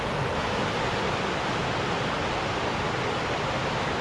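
Steady rushing of a fast mountain creek running over rocks and small rapids.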